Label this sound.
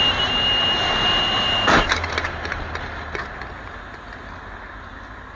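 motorcycle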